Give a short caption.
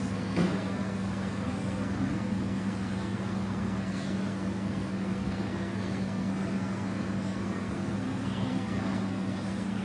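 A steady low hum runs throughout.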